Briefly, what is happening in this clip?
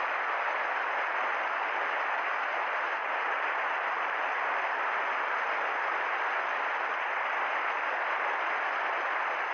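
Small mountain stream flowing over granite boulders and through shallow riffles, a steady, even rush of water.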